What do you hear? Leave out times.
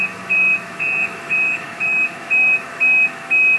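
Reverse alarm of a CAT 950M wheel loader backing down off a lowboy trailer.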